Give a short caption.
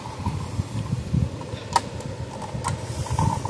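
Scattered light clicks and taps of small parts being handled as a crimped spade connector is pushed and worked onto a terminal on a fence energizer's circuit board, the connector not seating fully. A low rumble runs underneath.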